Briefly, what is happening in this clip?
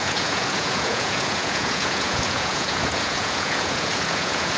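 Steady rain falling with an even hiss and scattered drop ticks, over a street running with storm water.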